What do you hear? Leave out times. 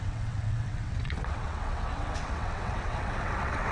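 Steady low engine rumble.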